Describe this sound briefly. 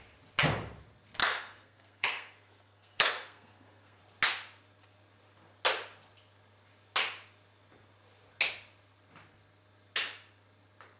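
Hand clapping in a theatre.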